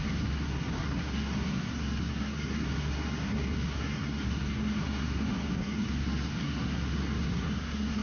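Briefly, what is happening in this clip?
A boat's engine running steadily, a constant low drone that does not change.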